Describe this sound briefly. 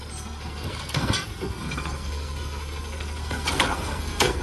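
Autocar ACX front-loader garbage truck with a Curotto-Can arm.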